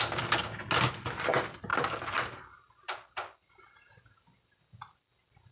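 Plastic packaging crinkling and rustling as it is handled for about two and a half seconds. Then a few small, sparse plastic clicks and taps as the action camera's parts and case are handled.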